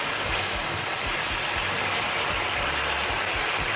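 Ginger and soybean sauce sizzling and bubbling hard in a hot wok while it is stirred with a wooden spatula: a steady hiss with fine crackling throughout.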